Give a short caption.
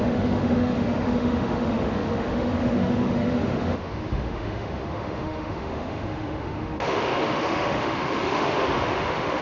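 Industrial machinery and vehicle noise in short clips cut together.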